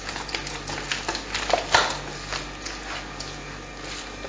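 A hand mixing a wet spice marinade in a plastic bowl: irregular squelches, light clicks and scrapes against the bowl, with a sharper knock about two seconds in.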